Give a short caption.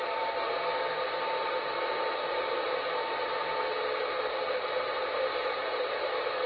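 SSB CB radio receiving on channel 38 with steady band-noise hiss from its speaker.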